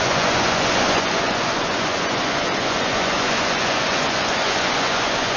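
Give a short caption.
Ocean surf breaking and washing shoreward in a continuous rushing hiss, swelling slightly as bigger waves break.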